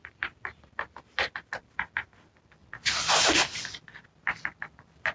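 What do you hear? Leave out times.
Watercolour pencil tip drawing little circles and dots on watercolour paper.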